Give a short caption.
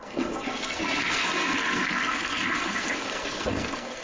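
Toilet flushing.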